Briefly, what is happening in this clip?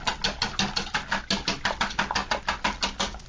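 Wire whisk beating eggs in a bowl.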